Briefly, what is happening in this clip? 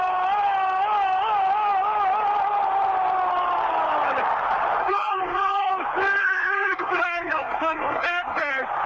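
Argentine radio football commentator's drawn-out goal cry.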